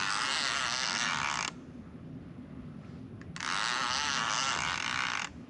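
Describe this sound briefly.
A fishing reel being cranked in short bursts.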